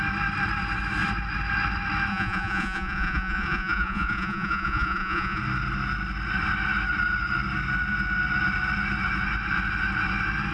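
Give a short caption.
Dirt-track race car engine heard from inside the cockpit, running hard throughout.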